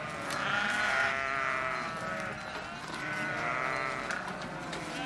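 Several goats bleating, their wavering calls overlapping in two long stretches with a short break between them.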